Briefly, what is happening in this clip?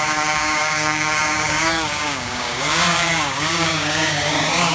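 DJI Inspire quadcopter's rotors buzzing as it hovers and manoeuvres close by, the pitch wavering up and down as the motors change speed.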